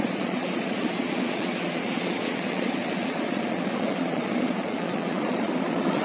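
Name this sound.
surf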